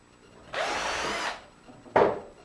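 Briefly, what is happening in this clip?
Milwaukee M12 cordless drill countersinking a screw hole in wood, in two short bursts.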